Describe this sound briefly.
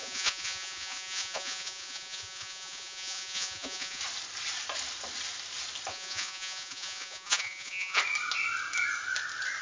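Small pieces of coconut frying in hot oil with dried red chillies and curry leaves, sizzling with frequent crackles as they are browned, and stirred with a spatula now and then.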